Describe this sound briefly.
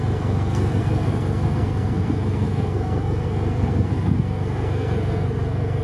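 Off-road vehicle engine running at a steady idle, a constant low drone with no revving.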